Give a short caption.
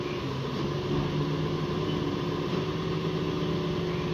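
Tow truck engine idling steadily.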